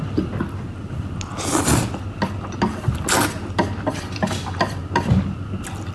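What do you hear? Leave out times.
Wooden chopsticks tapping and scraping on a metal tray while picking up the last noodles, with chewing and several longer bursts of slurping. The taps are many and irregular throughout.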